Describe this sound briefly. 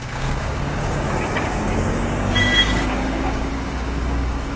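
A motor vehicle's engine starting up suddenly and running loudly, its low pitch slowly climbing.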